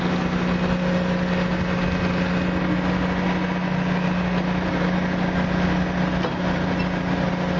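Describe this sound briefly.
Drilling rig machinery running steadily during a casing run.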